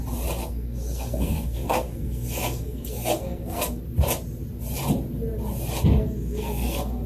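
Hairbrush bristles rasping through long, dampened hair in repeated quick strokes, with two dull thumps about four and six seconds in over a low steady hum.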